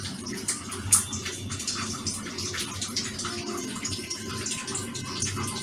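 Oiled hands squeezing and rolling soft rice-flour dough in a bowl of flour: faint, irregular wet squishing with many small clicks, and one sharper tap about half a second in.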